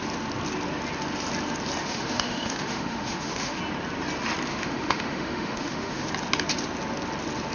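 Plastic bag crinkling with light scattered clicks as raisins are sprinkled by hand onto cake batter, over a steady background hum.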